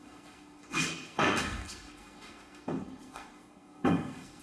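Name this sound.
footsteps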